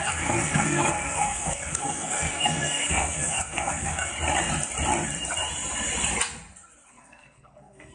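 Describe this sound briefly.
Electric mixer running at speed as it blends sweet potato pie filling.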